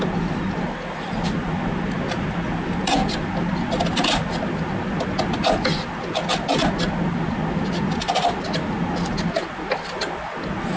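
Bench chisel being pressed by hand down through the wood fibres: a faint scraping with about five sharp clicks where the edge snaps through, spaced a second or so apart.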